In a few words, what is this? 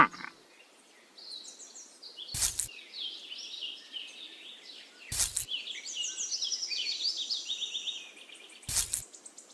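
cow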